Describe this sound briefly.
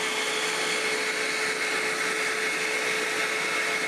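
Upright vacuum cleaner running steadily on carpet, a constant motor whine.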